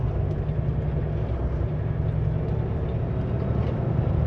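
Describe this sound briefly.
Kenworth W900L semi truck's diesel engine running steadily at low speed.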